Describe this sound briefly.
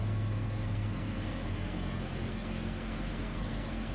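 Teksam SPSM1600 manhole machine running with a steady low hum.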